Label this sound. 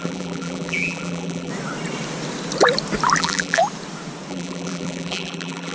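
fish splash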